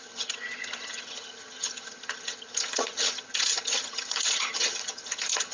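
White glue-based slime mixed with soft beads being squeezed and kneaded by hand: quiet at first, then a dense crackling of small clicks and pops from about two and a half seconds in as the slime is pressed between the fingers.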